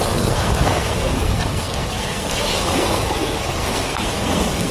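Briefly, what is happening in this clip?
Sea water washing and lapping against the rocks of a breakwater, a steady quiet wash.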